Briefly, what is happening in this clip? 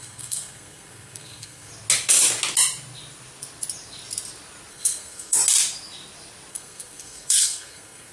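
Irregular sharp metallic clinks and taps.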